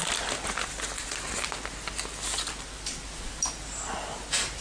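Scattered light clicks and small handling noises from tools and parts being handled at a microsoldering bench. Most of the clicks come in the first two seconds, and a single sharper click falls about three and a half seconds in.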